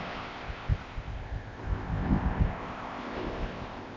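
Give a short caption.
Small waves breaking and washing up the beach, the surf hiss swelling and fading, with wind buffeting the microphone.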